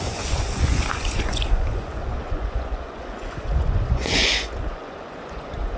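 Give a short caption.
Fast river current rushing over rocks, a steady watery rush, with a few short, close noises on top.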